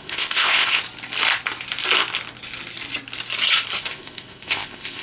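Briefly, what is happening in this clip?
Foil wrapper of a trading card pack being crinkled and torn open by hand, in a series of uneven bursts.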